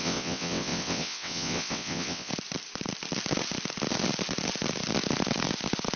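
Ground firework going off, with dense, rapid crackling and popping as it throws out sparks. It dies away abruptly near the end.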